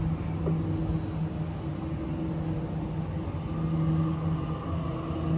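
Sydney electric suburban train running at the station: a steady low rumble with a held electrical hum.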